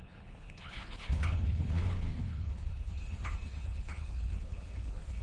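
Honda Dominator motorcycle engine started, catching a little under one and a half seconds in, then idling with a steady low rumble.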